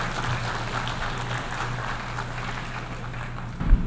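Audience in a large hall applauding steadily after a speech ends.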